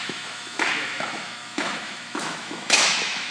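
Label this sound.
baseball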